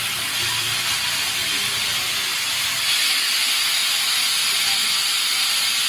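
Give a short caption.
Electric power tool running continuously as it cuts or works material.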